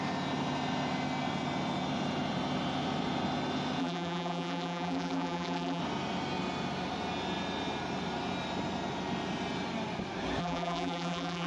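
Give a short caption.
Diesel engine of a Cat Kress K10 pot carrier running steadily.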